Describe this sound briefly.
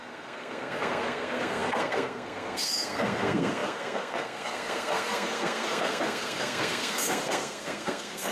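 Kintetsu 15400 series train running past at close range, its wheels clacking over the rail joints, with three brief high wheel squeals.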